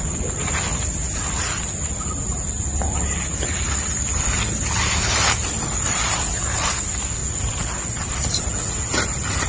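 Steady high-pitched insect drone, with faint footsteps through grass and brush.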